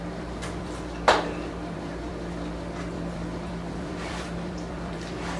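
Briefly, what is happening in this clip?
Eating and food-handling sounds: quiet chewing and the handling of fries and their paper takeout box, with a few sharp clicks or taps.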